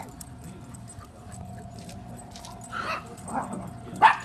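Puppies at play, giving a few short yips and barks in the second half, the loudest a sharp one near the end.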